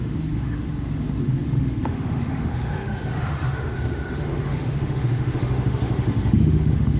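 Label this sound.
motorcycle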